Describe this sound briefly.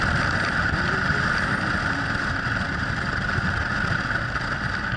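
Yamaha Drag Star 1100's air-cooled V-twin engine running under way, mixed with a steady rush of wind and road noise on the helmet-mounted microphone.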